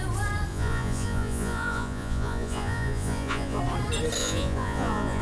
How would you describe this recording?
Standing in the cookware and personal hygiene aisle in J Mart Supermarket